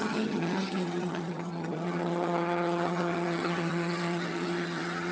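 Several four-cylinder stock car engines running together at high revs as the pack races around the track, their pitch wavering slightly.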